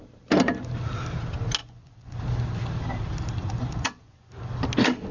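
Metal clunks and clicks as a truck camper's fold-out entry steps are handled and set down: a sharp knock at the start, another about half a second in, and a cluster of clicks near the end, over a low steady hum.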